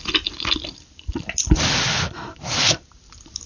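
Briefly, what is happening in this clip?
Close-miked chewing and crunching of spicy mala hot pot: vegetables, noodles and fish cake.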